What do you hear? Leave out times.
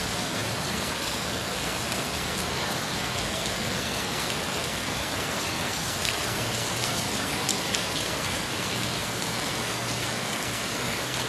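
Steady rain falling on wet pavement and a street: an even hiss with scattered sharp drop ticks.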